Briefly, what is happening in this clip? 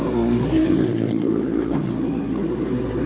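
A motor vehicle engine running close by in road traffic.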